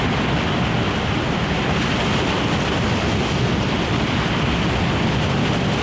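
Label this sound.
waves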